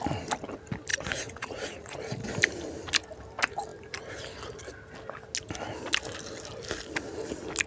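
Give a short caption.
Close-miked chewing of a mouthful of rice and pork curry, with frequent sharp wet mouth clicks and lip smacks throughout. A faint steady hum runs underneath.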